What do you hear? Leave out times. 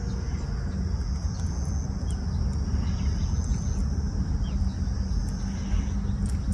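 Crickets chirring in a steady high-pitched drone.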